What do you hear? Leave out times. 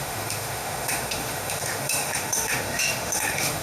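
Steel ladle scraping and clinking against a glass bowl and a wok as split chickpeas (chana dal) are tipped into a cooking masala and stirred.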